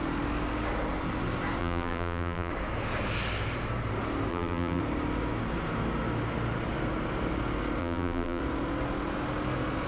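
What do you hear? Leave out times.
Aprilia RS 125's single-cylinder four-stroke engine running steadily at low city speed, its pitch drifting gently with the throttle, over a low rumble of wind and road noise.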